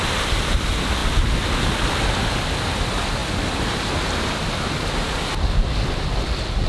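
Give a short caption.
Rushing water from the bow wave along the hull of a Hanse 418 sailing yacht making about 7 knots, mixed with wind buffeting the microphone.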